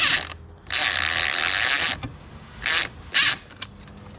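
Tool work fastening the positive cable onto the starter battery's terminal: short rasping strokes, with one longer steady rasp lasting about a second and a half starting about half a second in, and light clicks near the end.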